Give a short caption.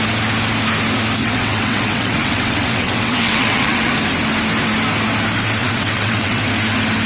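Supari (areca nut) cutting machine running steadily: a constant low motor hum under a loud, even noise of the cutting mechanism at work.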